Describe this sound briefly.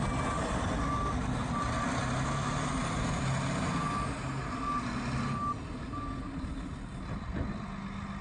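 Volvo A35F articulated dump truck backing up.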